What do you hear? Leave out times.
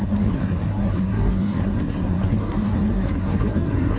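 Steady road and engine noise of a moving car heard from inside the cabin: a low rumble with an even drone, and faint light ticks now and then.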